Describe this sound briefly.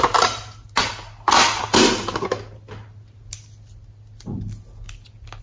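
Plastic pencil case and felt-tip markers handled close up.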